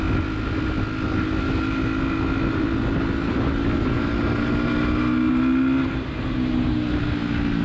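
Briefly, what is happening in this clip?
Beta RR 125 LC enduro motorcycle's single-cylinder engine running at steady riding revs.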